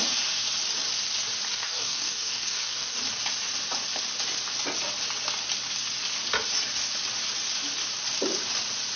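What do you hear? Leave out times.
Lamb chops sizzling as they sear in hot pans, a steady high hiss. A few clatters of a utensil against the pan as the chops are turned.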